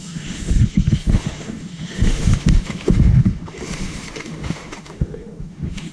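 A hooked fish thrashing and splashing at the water's surface beside the boat, amid irregular dull low thumps.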